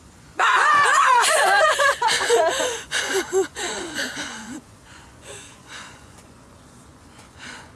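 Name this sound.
woman's voice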